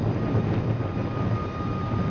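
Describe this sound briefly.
Wind buffeting the microphone over a steady low rumble, with a faint steady whine above it.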